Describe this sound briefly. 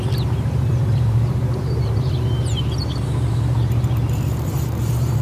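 A steady low hum runs throughout.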